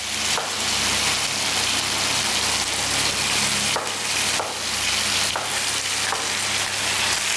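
Chicken thighs and vegetables frying in two pans, a steady sizzle. Over it, several sharp knife taps on a wooden chopping board as small tomatoes are cut.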